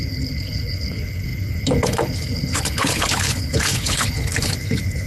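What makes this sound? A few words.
water splash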